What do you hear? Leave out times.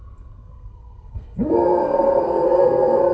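A dog howling.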